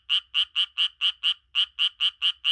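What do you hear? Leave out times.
A Japanese tree frog calling.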